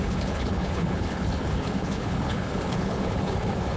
Crow-in-distance
Rainy day, a lonely crow sits on a tree and caws. Several calls at a distance. Almost inaudible traffic. Recorded in a Swiss village, 1000 meters above sea level.
field-recording, Singlecrow, lightrain, bird, nature